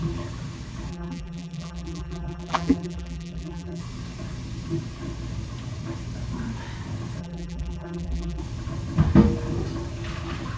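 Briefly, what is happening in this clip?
Water running steadily, as from a tap while cleaning up.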